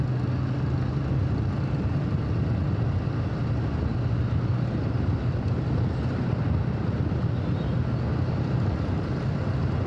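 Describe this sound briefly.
Motorcycle engine running steadily at cruising speed, a constant low hum under a steady rush of wind and road noise on the microphone.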